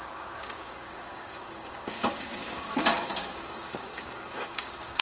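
Outdoor ambience of insects chirping steadily, with a couple of brief faint knocks about two and three seconds in; the sound cuts off abruptly to silence near the end.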